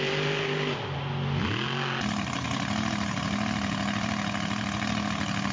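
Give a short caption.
Mud-bog trucks' engines revving hard while driving through a mud pit.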